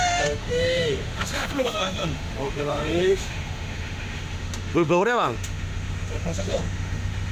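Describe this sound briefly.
Isuzu Panther diesel engine idling with a steady low hum, heard from inside the cabin under people talking.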